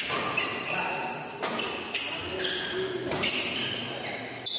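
Badminton doubles rally: rackets striking the shuttlecock in several sharp hits roughly a second apart, with players' footwork on the court and chatter in a large hall.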